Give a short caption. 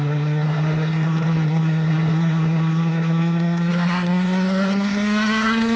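Racing motorcycle engine heard from an onboard camera, over steady wind and road noise. The engine climbs in pitch under acceleration.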